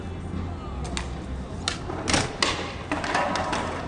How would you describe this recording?
Recorded with Clippy EM272 on zoome F2